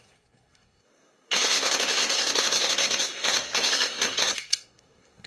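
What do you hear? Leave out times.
Automatic gunfire in long continuous bursts.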